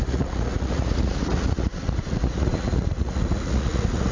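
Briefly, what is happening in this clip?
Wind rushing over the camera microphone on a riding Honda XRE 300, with the single-cylinder engine running underneath in city traffic.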